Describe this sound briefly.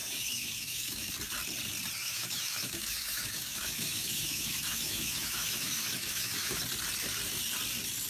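Small battery-powered Wave Racers toy cars running around a plastic race track: a steady high whir of the tiny motors with the rattle of wheels on the plastic track, and a few faint clicks.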